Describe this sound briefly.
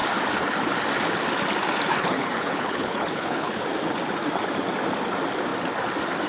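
Shallow rocky stream rushing and gurgling over stones, steady throughout.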